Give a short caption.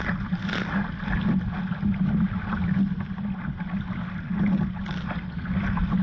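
Hobie Adventure Island sail kayak running through choppy surf: steady wind rumble on the microphone with water rushing past the hull and several sharp splashes at irregular moments as waves hit the boat.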